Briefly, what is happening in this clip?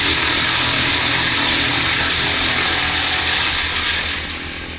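Tractor-mounted wood chipper running and grinding up leafy branches fed into its hopper.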